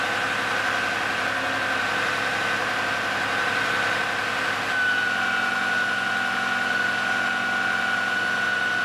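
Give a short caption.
Dodge 5500 bucket truck running at a steady idle with the PTO engaged, a steady hydraulic-pump whine over the engine.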